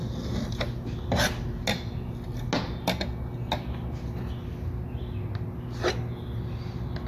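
Metal knife blade clicking and scraping against window glass and the wooden sash in scattered short strokes while excess glazing putty is trimmed away. A steady low hum runs underneath.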